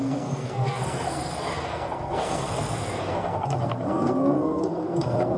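Mirage volcano show eruption: a loud, deep, continuous rumble from the show's sound system, with rushing blasts of the gas fire jets about a half and two seconds in and tones gliding up and down over it in the second half.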